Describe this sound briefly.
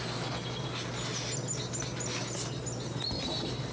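Heavy pages of an oversized art book being slowly turned and smoothed by hand: occasional soft paper rustles and light knocks, heard a few times over a steady low hum.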